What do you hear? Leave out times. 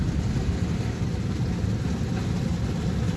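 Combine harvester cutting soybeans, its engine and threshing machinery running steadily.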